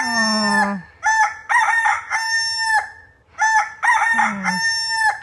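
Rooster crowing three times, each crow rising and then held for about a second and a half.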